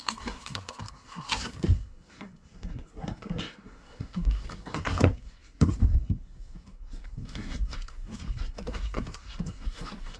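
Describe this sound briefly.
Four-week-old Irish Setter puppies moving about and scuffling, with many irregular soft thumps and knocks throughout.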